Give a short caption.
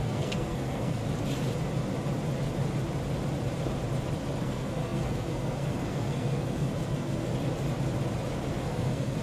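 Steady low machine rumble, even in level throughout, with a few faint sharp clicks.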